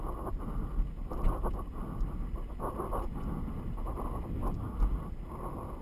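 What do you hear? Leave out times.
Mountain bike riding fast down a rough gravel dirt trail: wind rumbling on the microphone, with irregular muffled rattling and knocks as the bike jolts over the bumpy surface.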